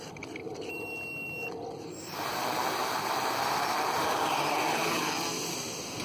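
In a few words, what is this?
quadcopter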